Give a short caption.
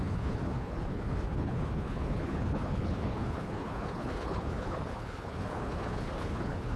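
Heavy surf crashing and surging against a seawall, with wind.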